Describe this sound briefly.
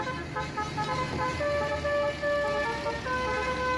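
Basuri telolet horn on a Tunggal Jaya bus playing a fast tune of short notes at different pitches, over the bus's diesel engine running.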